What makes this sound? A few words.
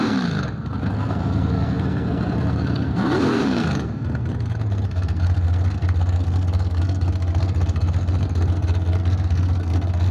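car engine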